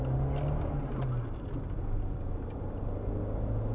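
Car engine and road noise while driving: a steady low drone with a slight rise and fall in pitch in the first second and a few faint clicks.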